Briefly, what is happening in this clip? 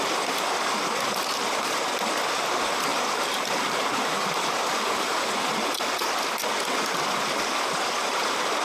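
A steady rushing, water-like hiss.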